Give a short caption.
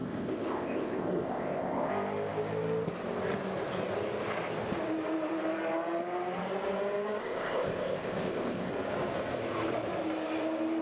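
V8 Supercars race cars' 5-litre V8 engines at full throttle, one car after another. Each engine rises in pitch, breaks at an upshift and rises again, with several cars overlapping throughout.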